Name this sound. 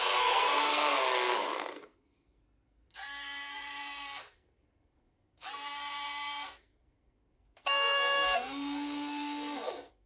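RC car motor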